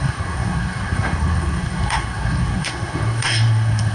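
A metal spoon clicking against a ceramic bowl as chopped onion and tomato are scraped out, a few light clicks about two and three and a half seconds in, over a low hum.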